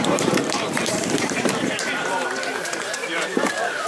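Outdoor football-match ambience: indistinct voices of players and spectators across the pitch, with scattered light clicks and a long, thin high tone from about halfway through.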